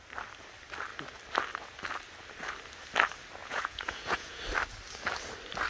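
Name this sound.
footsteps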